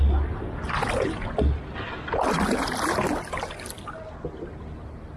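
A paddle swishing and splashing through water beside a small wooden canoe, two strokes, about half a second in and about two and a half seconds in. Two short low thumps come before and after the first stroke.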